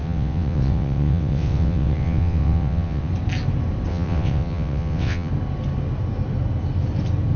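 A steady low rumble of background noise, with a few short sharp clicks about three and a half and five seconds in.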